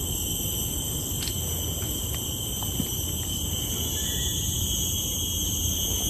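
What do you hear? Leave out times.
Steady high-pitched droning of insects over a low rumble.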